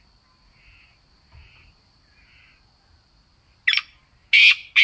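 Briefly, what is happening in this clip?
Black francolin calling: a short note.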